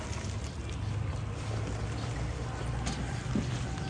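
A low steady rumble underneath faint crackling and rustling of moist soil and plastic polybag as hands press soil around a transplanted oil palm seedling, with a couple of soft clicks late on.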